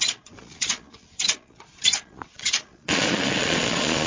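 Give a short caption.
Sharp metal clicks and clanks as rockets are pushed by hand into a 20-tube helicopter rocket pod.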